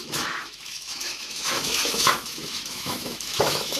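Plastic wrapping crinkling and rustling as a toilet unblocker is pulled out of its plastic bag and cardboard box, with a few short sharp sounds among the rustling.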